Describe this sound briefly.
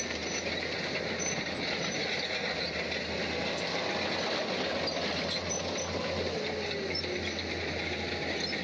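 Crawler bulldozer working: a steady diesel engine with the high squeal and clatter of its steel tracks.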